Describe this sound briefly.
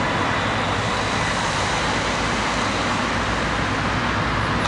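Scania truck on the road.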